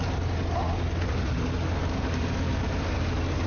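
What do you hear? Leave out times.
An all-terrain vehicle's engine running steadily while under way.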